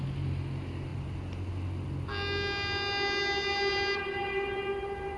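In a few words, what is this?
train horn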